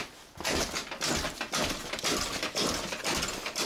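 Scooter engine being kick-started over and over, about two kicks a second, each kick turning the engine over briefly without it catching.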